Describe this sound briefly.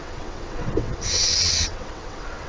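Little owl chick giving its rasping hiss.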